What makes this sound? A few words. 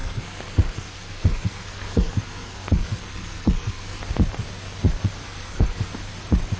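heartbeat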